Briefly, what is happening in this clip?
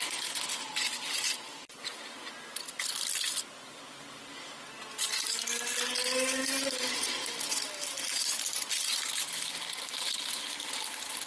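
Copy-paper parts of a papercraft model rustling and crinkling as they are handled and pressed together by hand.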